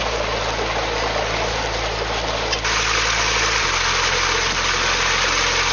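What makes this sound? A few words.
rushing water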